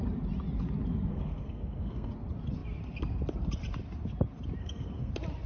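A few short, sharp knocks of a tennis ball bounced on a hard court, the loudest about three-quarters of the way through, over a steady low rumble.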